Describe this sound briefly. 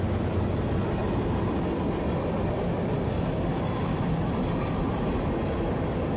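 Freight train cars rolling past on jointed track, a steady rumble and clatter of wheels on rail.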